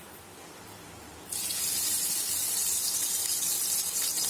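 Crushed garlic cloves tipped into hot oil in a kadai, breaking into a steady loud sizzle about one and a half seconds in.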